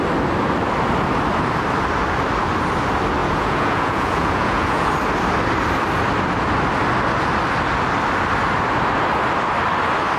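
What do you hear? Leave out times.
Steady, even rushing noise of passing traffic and a Korail electric commuter train running by, with no distinct wheel clicks standing out.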